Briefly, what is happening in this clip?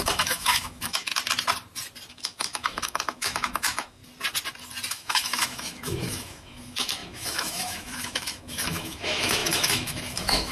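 Hard plastic toy gun and rocket-launcher parts being handled and fitted together: scattered clicks, taps and light rattles of plastic, with two louder dull knocks as pieces are set down or bumped.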